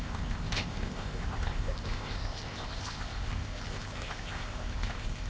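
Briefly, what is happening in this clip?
Water trickling and lapping along a jet boat's hull on a river current, over a steady low hum.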